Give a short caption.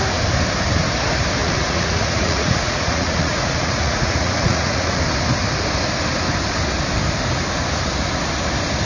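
Steady rushing noise of the Lucky Peak Dam rooster tail, a high-pressure jet of water arcing from the dam's outlet and falling as heavy spray onto the river, with gusty wind on the microphone.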